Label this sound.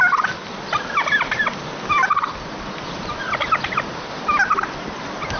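turkey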